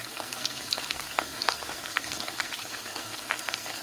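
Pieces of karaage chicken deep-frying in hot oil during their second fry: a steady sizzle scattered with many small crackles and pops.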